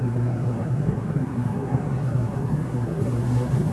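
Steady low background rumble with no other events.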